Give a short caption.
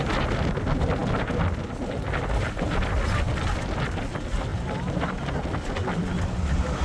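Inside a moving coach bus: steady engine and road rumble, with frequent rattles and knocks from the cabin.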